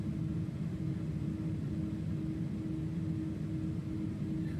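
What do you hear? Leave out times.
Airliner cabin noise while taxiing: the jet engines at taxi power and the rolling aircraft make a steady low rumble with a constant hum.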